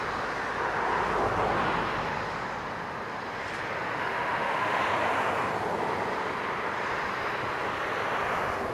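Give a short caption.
Class 66 diesel locomotive and its train of loaded wagons passing close by.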